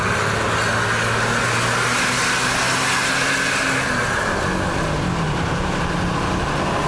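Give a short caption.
Tour bus's diesel engine pulling up a steep hill, heard from close behind.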